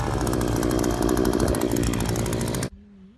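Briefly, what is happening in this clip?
Cub Cadet riding mower engine running loudly at full throttle after a choked start, sounding like it is about to die.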